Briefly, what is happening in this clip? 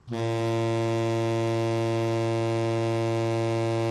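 Zollner ZM200/90 cruise-ship air horn, mounted inside a small car and sounding out of its open rear hatch.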